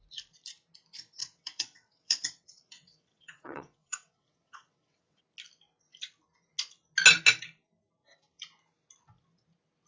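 Light clicks and taps of metal chopsticks against a raw oyster's shell as sauce is dabbed onto it, with a louder clatter about six and a half seconds in.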